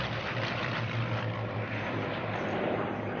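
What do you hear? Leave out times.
Propeller-driven racing airplanes passing low and fast one after another. Each pass is a loud engine drone whose pitch falls as the plane goes by, and this repeats several times.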